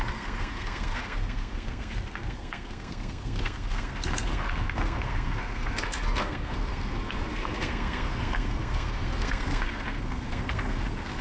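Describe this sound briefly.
Wind rumbling on the microphone and bicycle tyres crunching over gravel as an e-bike rides along a gravel path, with scattered clicks of loose stones.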